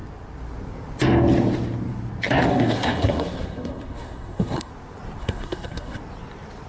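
A loud knock against a metal dumpster about a second in, ringing briefly, then a second knock with rustling as bags and clothes are rummaged through, and a few lighter clicks later.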